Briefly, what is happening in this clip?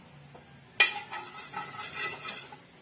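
A spatula knocking and scraping in an aluminium wok as garlic is stirred.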